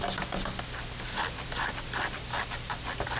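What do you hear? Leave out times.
Wooden stirring stick clicking and scraping against the sides of a plastic cup as white acrylic paint and Floetrol are stirred together.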